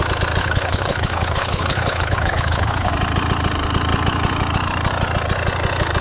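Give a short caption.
Husqvarna TE300 Pro's 300 cc two-stroke single-cylinder engine idling steadily on its stand, with an even, rapid beat of firing pulses.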